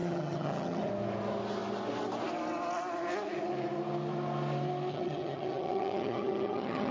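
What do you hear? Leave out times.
Several endurance race cars, prototypes and GT cars, running together on the track, their engine notes held and gliding slowly up and down.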